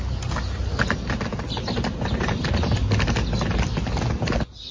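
Irregular clattering clicks over a low rumble, as of something rolling or stepping over stone paving; it cuts off abruptly about four and a half seconds in.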